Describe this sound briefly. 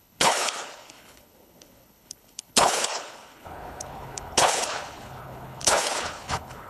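Smith & Wesson 617-6 .22 Long Rifle revolver firing about ten shots, which empties its ten-round cylinder.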